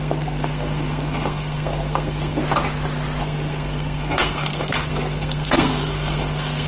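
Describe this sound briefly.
Fast, steady, faint ticking runs throughout, with a few louder clicks and taps from small steel tools handling the watch, and a low steady hum underneath.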